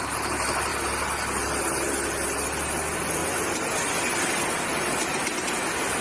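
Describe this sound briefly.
SISU GTP 4x4 protected truck driving on gravel: its engine running under load, mixed with a steady rush of wind and tyre noise.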